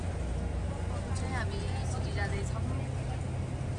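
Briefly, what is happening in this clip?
Bus engine and road noise heard from inside the passenger cabin while the bus drives along: a steady low rumble.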